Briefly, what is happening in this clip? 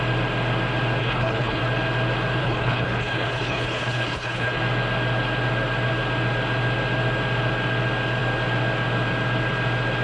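Grizzly G0776 metal lathe running steadily while taking a turning pass on a stepped sleeve: a constant drone from the motor and drive with a thin, steady high whine over it.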